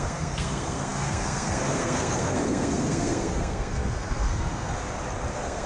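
Ocean surf breaking and rushing through shallow water, with wind on the microphone. The rush of water swells about one and a half seconds in as a wave surges through, then eases near the end.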